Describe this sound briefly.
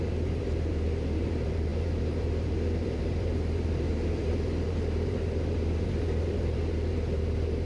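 Single-engine light aircraft's piston engine and propeller droning steadily in flight, heard from inside the cockpit.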